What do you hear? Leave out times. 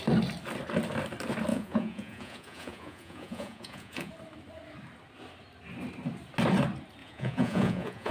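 Clear plastic packaging crinkling and rustling as it is handled, with scissors cutting through the plastic wrap and packing tape.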